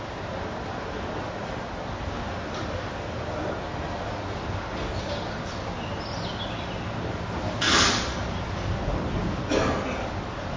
Funicular, Fribourg - Funicular in Fribourg: going down from the rear platform (opened)
Going down at the rear of the funicular of Fribourg, recording from the rear platform.
Recorded with a MS Setup Schoeps CCM41 + CCM8 in a Cinela Pianissimo Windscreen
on a Sound Devices 633
Recorded during the Belluard Festival in Fribourg
Fribourg, Switzerland, 29 June 2018, 09:00